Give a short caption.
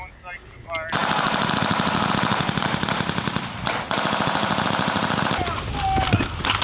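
Sustained automatic machine-gun fire.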